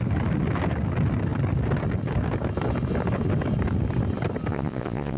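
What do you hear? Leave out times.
Wind buffeting the microphone of a camera on a moving motorcycle, a loud rough rush with gusty spikes, over road noise from the ride.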